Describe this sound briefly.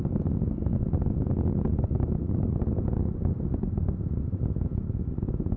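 Distant rumble of the Ares I-X solid rocket booster in flight, a steady low roar with faint crackling running through it.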